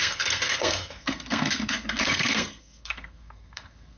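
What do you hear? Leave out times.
Die-cast metal toy cars being handled over a plastic box of other toy cars: scattered light clicks and taps, with a few longer clattering rattles.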